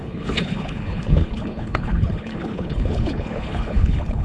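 Wind buffeting the microphone over small waves lapping against shoreline rocks, with a few light clicks.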